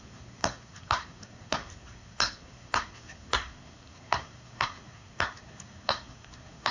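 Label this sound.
pop-it toy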